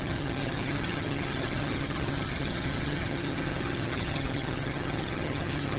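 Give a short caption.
Brush fire truck's engine running steadily under load, driving the fire pump, with the dense hiss of water jetting from the bumper-mounted monitor and ground-sweep nozzles.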